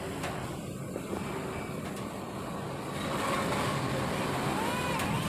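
Electric drill running against a light-gauge steel ladder frame. The motor gets louder about three and a half seconds in, and its whine rises and falls in pitch near the end.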